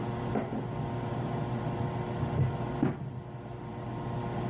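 A steady hum of several fixed pitches, with three short knocks of kitchen items being handled: about half a second in, then twice close together around two and a half and three seconds in, the last the loudest.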